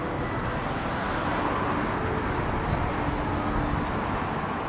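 Steady city traffic noise, with cars passing on a wide multi-lane road.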